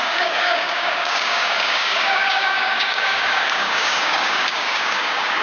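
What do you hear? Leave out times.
Ice hockey in play: skates scraping across the ice, with sharp clacks of sticks and puck and players shouting to each other at intervals.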